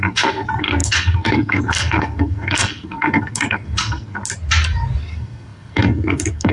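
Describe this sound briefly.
Marbles rolling down a wavy groove carved in a wooden beam, clicking against the wood and against each other as they pile up in the bends.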